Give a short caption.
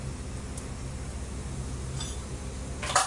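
A metal utensil clinking against an aluminium pressure cooker a few times while spices go into it.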